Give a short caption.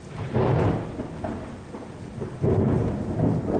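Thunderstorm: steady rain with rolling thunder, each sharp crack dying away into rumbling.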